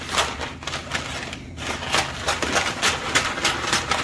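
Scissors cutting through butcher paper: a quick, irregular series of sharp snips, with the stiff paper crackling as it is cut.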